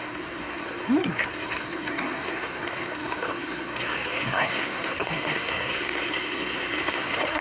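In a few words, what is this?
grilling meat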